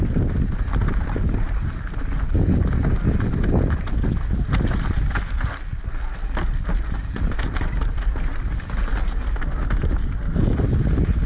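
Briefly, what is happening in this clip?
Wind buffeting the microphone of a rider-mounted camera on a fast mountain-bike descent, with tyres rumbling over rough dirt and stones and the bike rattling and knocking on the bumps.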